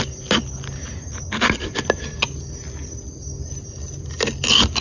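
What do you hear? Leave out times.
Danco fillet knife cutting and scraping along a triple tail's rib bones and skin, with irregular sharp knocks and scrapes as the blade and fish hit the bamboo cutting board. A steady high-pitched insect drone runs underneath.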